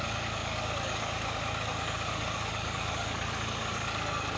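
Swaraj 855 and New Holland tractors' diesel engines idling steadily.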